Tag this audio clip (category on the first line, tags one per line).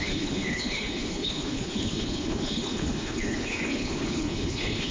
Soundscapes > Nature
phenological-recording
field-recording
natural-soundscape
Dendrophone
sound-installation
artistic-intervention
modified-soundscape
data-to-sound
soundscape
weather-data
alice-holt-forest
nature
raspberry-pi